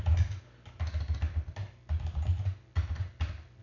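Computer keyboard typing in several short runs of keystrokes with brief pauses between them.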